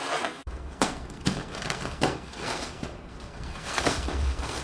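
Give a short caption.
Plastic stretch wrap rustling and crinkling as it is pulled and torn off a wrapped table.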